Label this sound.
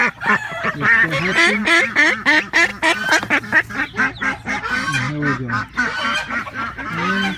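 duck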